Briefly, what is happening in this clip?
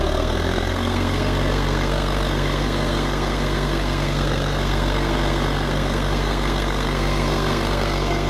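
Ford Mondeo 2.0 TDDI diesel engine running, heard close to its front pulleys.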